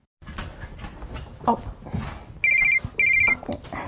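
A telephone ringing: two short, trilled rings close together, partway through.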